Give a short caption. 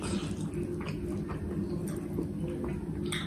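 Eating by hand: chewing and mouth sounds, with fingers mixing rice on a plate making scattered soft clicks and squelches. A steady low hum sits underneath.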